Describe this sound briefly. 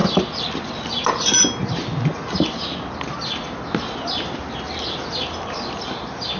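Stuffed bell peppers being pushed by hand into a large glass jar.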